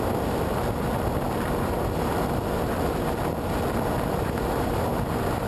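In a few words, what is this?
RC airplane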